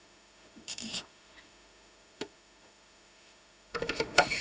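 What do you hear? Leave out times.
A few light metal clicks and a short clatter of tongs on the oven's wire mesh rack.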